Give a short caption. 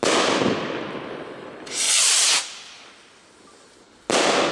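New Year's Eve firework rockets launched one after another from an automatic rocket stand, each rocket igniting the next.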